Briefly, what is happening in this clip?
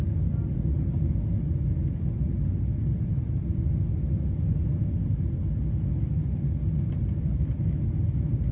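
Steady low rumble of a Boeing 777's engines and rushing air, heard inside the passenger cabin on final approach with the flaps extended.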